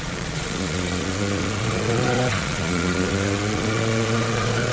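Motorcycle engine accelerating: its pitch rises, drops at a gear change about two and a half seconds in, then rises again and levels off.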